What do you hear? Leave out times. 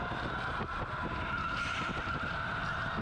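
OTL Storm electric go-kart at racing speed, heard from on board: the motor's whine rises and falls with speed over a steady rumble. The tyres squeal briefly in corners several times.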